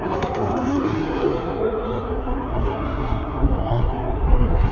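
Electric scooter's hub motor whining, rising steadily in pitch as the scooter accelerates, with wind rushing over the microphone that grows louder near the end.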